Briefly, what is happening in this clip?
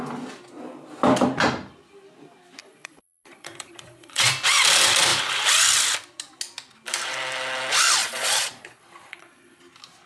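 Cordless power drill running in several short bursts.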